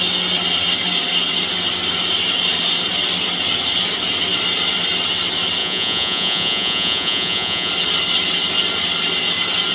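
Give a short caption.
Pressure cooker cooking rice, whistling as steam vents past its weight.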